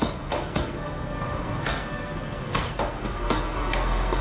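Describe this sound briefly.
Steel cleavers chopping beef on wooden log chopping blocks: rapid, irregular knocks throughout.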